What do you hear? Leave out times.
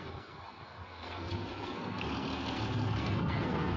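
Diesel truck engines running and pulling away as trucks drive onto a roll-on/roll-off ferry.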